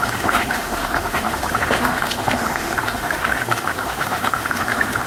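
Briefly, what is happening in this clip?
A pot of food bubbling at a boil on the stove, a steady dense crackle of small pops.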